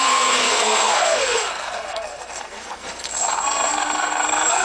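Homebuilt quad-rotor's four brushless motors and three-bladed props spooling down after landing, their whine falling in pitch and fading about two seconds in. A softer steady whine starts again about a second later and rises slightly near the end.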